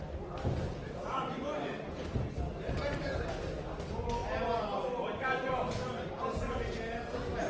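Voices calling out and talking in a large echoing hall around a boxing ring, with a few sharp thuds from the boxers' punches and footwork on the ring.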